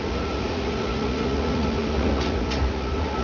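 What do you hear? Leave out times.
JR 201 series electric commuter train running, heard from inside a passenger car.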